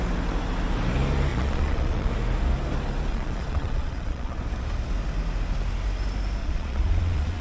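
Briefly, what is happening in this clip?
Street traffic: a car engine running nearby over a steady low rumble.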